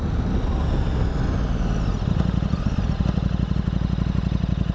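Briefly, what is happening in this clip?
Sport motorcycle engine running with road and wind noise at the on-bike microphone, the engine note easing as the bike slows for a stop.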